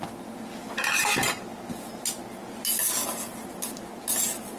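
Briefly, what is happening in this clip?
Chopsticks knocking and scraping against stainless steel mixing bowls as chopped okra is scraped from one bowl into another.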